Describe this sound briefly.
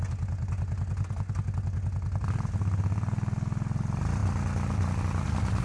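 Engine of a freshly rebuilt Kawasaki Brute Force 750 ATV, a V-twin, running while the quad plows snow, its engine speed rising and falling as the rider works the throttle.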